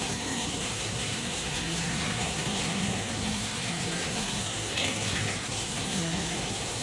FX SaSc Heavy Water Splashes Canalisation Manhole Cover Splashing Far
Heavy Water Splashes Canalisation Manhole Cover Splashing Far
Canalisation, Cover, Far, Heavy, Manhole, Splashes, Splashing, Water